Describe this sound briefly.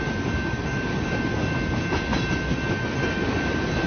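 Freight train cars (tank cars, a coil car and an autorack) rolling past, their steel wheels rumbling and clacking on the rails.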